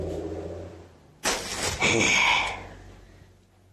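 A person's breathy sigh, falling in pitch, about two seconds in. Before it, faint room hum cuts off to dead silence at an edit.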